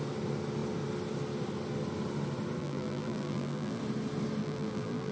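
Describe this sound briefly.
John Deere 8R tractors pulling KMC six-row peanut pickers while harvesting: a loud, steady drone of diesel engines and the pickers' running machinery.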